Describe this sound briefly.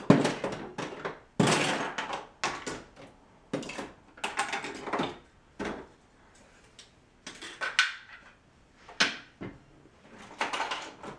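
Lego bricks being pulled apart and dropped onto piles of loose plastic bricks: irregular bursts of plastic clicking and clattering.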